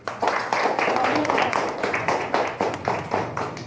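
A small audience clapping by hand, starting about a quarter second in and thinning out toward the end.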